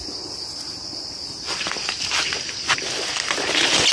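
Footsteps brushing and rustling through tall grass and undergrowth on a path, starting about one and a half seconds in, with the loudest swish near the end. A steady high insect drone runs underneath.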